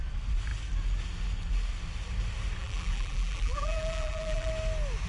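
Yamaha WaveRunner jet ski running at speed, with a low rumble, water rushing past and wind buffeting the microphone. About three and a half seconds in, a rider gives one long held call lasting over a second.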